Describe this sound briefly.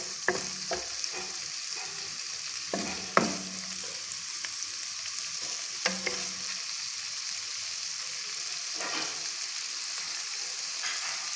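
Diced chicken sizzling in hot ghee and butter in a pan with a steady high hiss, being browned until its colour changes. A spatula stirs and scrapes through the pieces.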